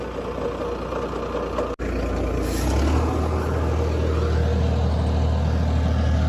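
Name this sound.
tractor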